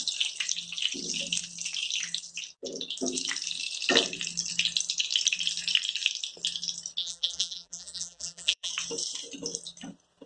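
A chicken drumstick deep-frying in hot oil in an iron kadai: steady sizzling with crackling pops. The sizzle dies away near the end as the drumstick is lifted out of the oil.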